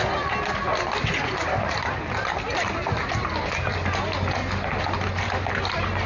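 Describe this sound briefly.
Horses' hooves clip-clopping on asphalt as horse-drawn carriages pass at a walk, the strikes coming as many irregular sharp clicks, over a murmur of crowd voices.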